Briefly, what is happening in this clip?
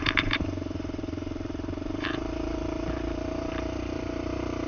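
Honda TRX400EX quad's single-cylinder four-stroke engine running steadily while riding a rocky dirt trail.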